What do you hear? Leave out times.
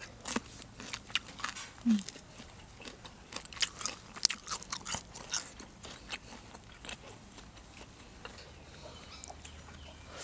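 Close-miked eating of squid: biting and chewing, heard as many quick wet clicks and smacks from the mouth.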